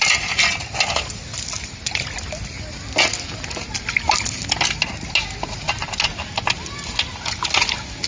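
Irregular rustles, taps and sharp slaps of hands picking fish out of a wet nylon cast net, about eight short sounds, the loudest near the start and about five seconds in.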